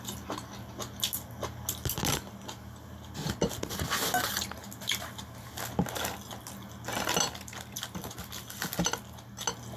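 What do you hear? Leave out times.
Chopsticks tapping and scraping against a ceramic bowl of rice noodles.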